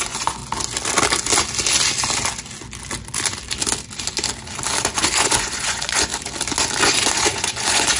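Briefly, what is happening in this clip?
Plastic shrink-wrap on a Blu-ray case being picked at with fingers.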